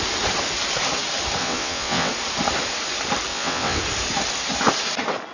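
A gust of wind making a steady rushing hiss that stops abruptly about five seconds in, with a few footsteps in snow.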